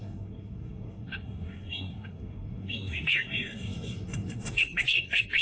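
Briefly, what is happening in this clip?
Red-whiskered bulbul singing.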